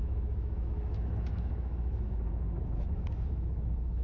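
Steady low rumble of the fishing boat's engine running at idle, with a few faint clicks about a second in and again about three seconds in.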